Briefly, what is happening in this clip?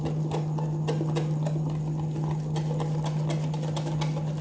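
Batter being stirred by hand in a glass bowl.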